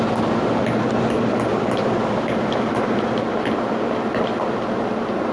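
Surface Pen tip tapping and skidding on the Surface Pro's glass touchscreen during handwriting: a string of faint, irregular ticks.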